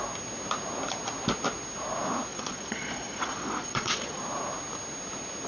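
Back cover of a Nexus 7 (2012) tablet being pressed onto the tablet body and snapped back into place: a scattering of small sharp clicks from its edge clips, the loudest about four seconds in.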